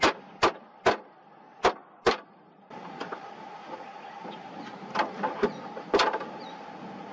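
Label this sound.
hatchet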